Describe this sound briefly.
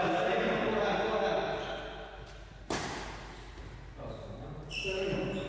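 A badminton rally in a large hall: sharp racket strikes on the shuttlecock and thuds of footfalls on the wooden court, coming in quick runs with short gaps between. The strikes echo in the hall.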